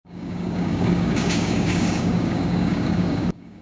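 A steady mechanical rumble with a low hum under it, rising in just after the start and cutting off suddenly near the end.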